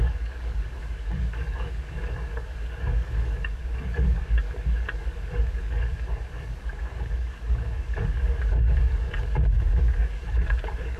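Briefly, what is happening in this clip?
Wind rumbling and buffeting on the microphone over water rushing and slapping against the hull of a Musto Skiff, a single-handed sailing dinghy, as it sails upwind and throws spray. The rumble is uneven and gusty throughout.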